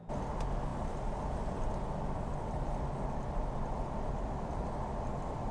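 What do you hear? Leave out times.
Car road noise heard from inside the cabin, a steady rumble of tyres and engine on a gravel road.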